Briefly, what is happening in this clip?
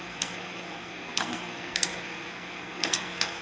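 Computer mouse clicking, about twenty irregular single and double clicks.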